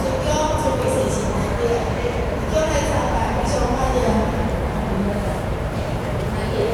東興宮, 新北市貢寮區福隆里 - In the temple
In the temple
Zoom H4n+ Rode NT4